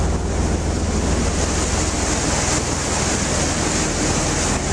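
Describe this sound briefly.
Tour riverboat's engine running steadily as a low hum, with water rushing past the hull and wind on the microphone.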